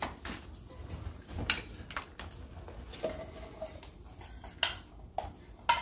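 A thin metal frying pan being bent and folded by hand: faint scattered clicks and knocks, with a short squeak about three seconds in.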